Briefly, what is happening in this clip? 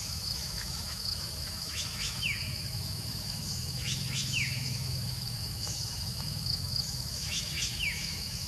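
Forest ambience.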